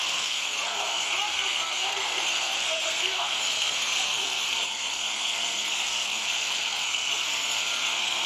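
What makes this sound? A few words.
pressure washer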